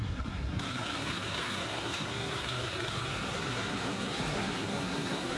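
Passenger van's engine running as the van drives slowly along a dirt road. A heavy low rumble gives way about half a second in to a steadier, brighter engine and road noise.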